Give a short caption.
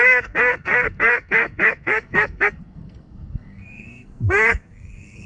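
Mallard-type duck quacking.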